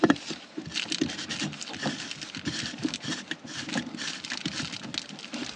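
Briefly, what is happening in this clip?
Plastic lid of a raw-water strainer being put back and screwed down by hand, with irregular scrapes, clicks and knocks of plastic against plastic and metal.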